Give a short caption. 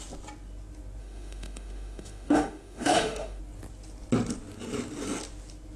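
Objects being handled and set down on a plastic tabletop.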